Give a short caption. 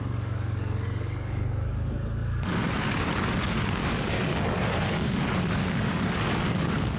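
Can-Am Outlander 1000 quad's V-twin engine running steadily under way, with wind noise on the helmet microphone.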